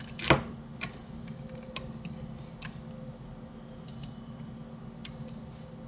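Scattered clicks of a computer keyboard and mouse, irregularly spaced, the loudest about half a second in, over a steady low electrical hum.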